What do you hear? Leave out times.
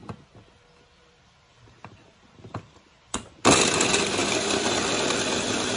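Electric food chopper with a clear plastic bowl: a few faint plastic clicks as the top is fitted.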